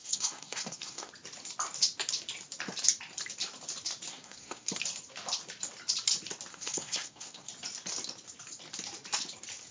Double Hole Crater Lava Flow - Ice cave near Double Hole Crater
This recording was collected inside an ice filled lava tube(ice cave) in the Double Hole Crater lava flow. During the winter months cold air collects inside the lava tube and, because it has no way to escape, it remains throughout the year. As water seeps in from above it freezes inside the cold air filled lava tube. This was recorded in the spring and snowmelt and rainwater were percolating through the lava and dripping from the lava tube ceiling onto the solid ice floor. This was recorded with a Wildtronics SAAM microphone onto a Zoom F6 recorder.